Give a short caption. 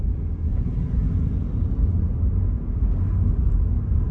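Car cabin noise while driving.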